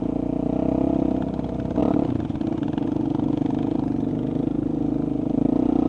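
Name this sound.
motorcycle engine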